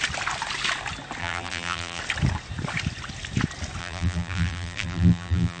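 Splashing and trickling of shallow muddy water as a person wades through it, with low sloshing thuds of footsteps in the mud from about halfway through.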